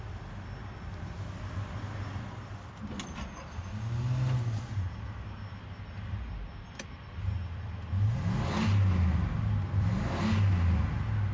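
1967 Pontiac Safari's V8 idling, heard from inside the cabin, with a short rev about four seconds in and two more revs near the end, the pitch rising and falling each time.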